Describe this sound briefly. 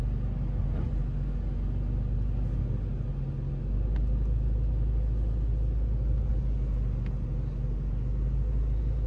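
A car driving, heard from inside the cabin: a steady low engine and road rumble.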